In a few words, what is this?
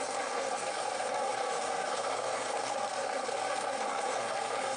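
running water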